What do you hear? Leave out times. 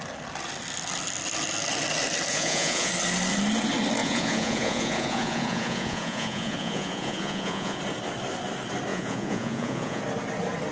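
Hornby OO gauge Class 31 model diesel locomotive running on the layout: a steady electric motor hum and wheel noise on the rails.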